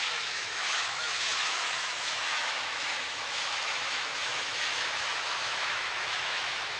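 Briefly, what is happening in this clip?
Boeing 737 MAX 8's CFM LEAP-1B jet engines in reverse thrust on the landing rollout.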